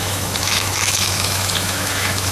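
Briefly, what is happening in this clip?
One-pot chicken, zucchini and rice simmering in an open camp pot, crackling and sizzling softly over a steady low hum.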